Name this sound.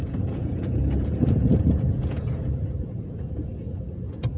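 car traffic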